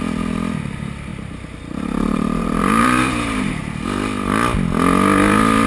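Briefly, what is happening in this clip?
2009 Yamaha YZ250F single-cylinder four-stroke motocross engine.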